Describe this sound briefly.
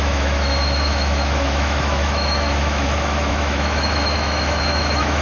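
Bulldozer's diesel engine running steadily at work, with short high-pitched squeaks from the running gear coming and going.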